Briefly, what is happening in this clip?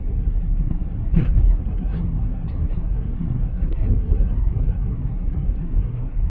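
Steady low rumble of engine and tyre road noise heard from inside a moving car's cabin.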